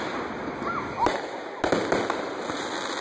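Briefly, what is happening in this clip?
Aerial fireworks bursting overhead: a string of sharp bangs, some in quick pairs and triples, with crackling and hissing between them.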